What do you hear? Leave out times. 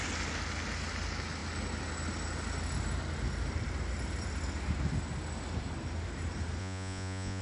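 Wind rumbling on the microphone over steady city traffic.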